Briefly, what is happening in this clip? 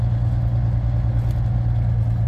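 Volvo VNL780 semi truck's diesel engine running steadily at low revs, a deep drone as the truck crawls along.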